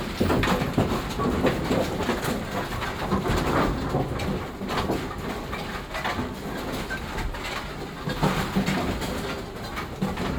de machinekamer achter de bowlingbanen
the machine room behind the bowling